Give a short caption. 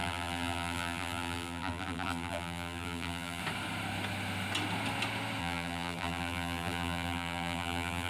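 Tata Hitachi crawler excavator's diesel engine running steadily while it digs, with a few short knocks.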